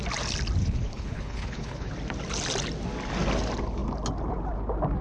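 Kayak paddling on a canal: paddle strokes splashing in the water, two of them standing out about two seconds apart, over a steady low wind rumble on the action-camera microphone.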